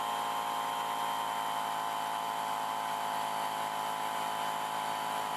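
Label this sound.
air compressor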